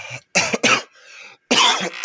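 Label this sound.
cough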